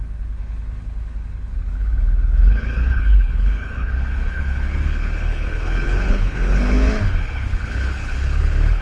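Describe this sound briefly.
Off-road vehicle engine running under a steady low rumble, revving up and down several times as it drives.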